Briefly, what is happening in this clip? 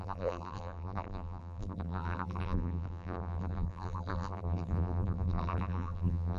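Kayak paddle working through river water: irregular splashes and drips from the blade.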